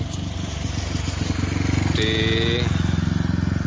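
Motorcycle engine running steadily, a low pulsing drone that grows a little louder about two seconds in.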